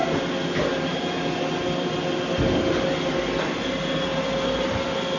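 Roomba robot vacuum running: a steady whir with a constant hum and a high whine.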